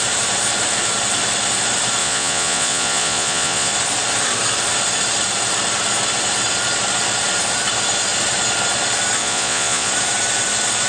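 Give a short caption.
Die grinder with a rotary burr cutting metal inside a cylinder head's exhaust port, running steadily with a high whine over a hiss. It is rough-shaping the roof and sides of the port.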